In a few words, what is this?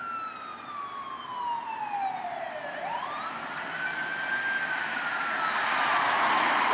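fire engine siren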